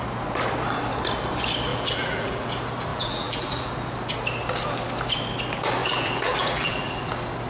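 Tennis rally on a hard court: several sharp racket strikes on the ball and short sneaker squeaks as the players move, over a steady low hum.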